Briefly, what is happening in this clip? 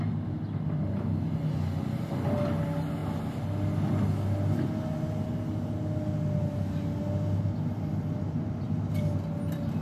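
Link-Belt tracked hydraulic excavator's diesel engine running steadily under load while it digs and swings its bucket, with a steady whine over the low engine hum.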